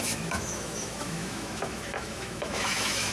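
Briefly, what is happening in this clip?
Cordless drill driving screws through an aluminium T-track runner into an MDF board: a few short stuttering bursts of the motor.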